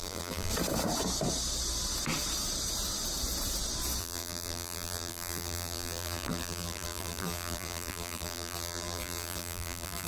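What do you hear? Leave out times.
Cardboard packaging being handled: box flaps, an inner box sliding out and wrapping rustling.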